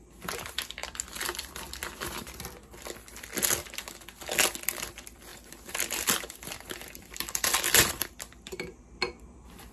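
Thin clear plastic bag crinkling in irregular bursts as a white lotus bud is unwrapped from it. The crinkling stops about eight seconds in, followed by a couple of light clicks.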